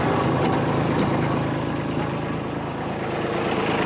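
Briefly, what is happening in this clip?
Kubota B2601 compact tractor's three-cylinder diesel engine idling steadily.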